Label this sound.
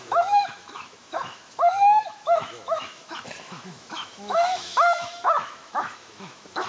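dog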